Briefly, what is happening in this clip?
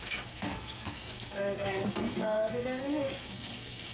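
Kitchen tap water hissing into the sink while dishes clatter.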